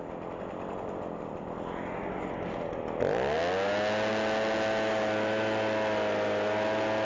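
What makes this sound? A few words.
leaf blower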